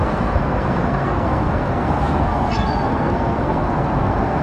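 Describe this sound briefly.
Gulls giving short calls now and then over a steady low rumble and hiss.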